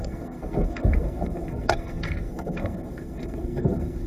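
Knocks and clatter as a fishing rod is handled and seated in a stainless steel rod holder on a boat, with a heavy thump about a second in and sharper knocks near the middle and end. Under them is a steady low engine hum and wind on the microphone.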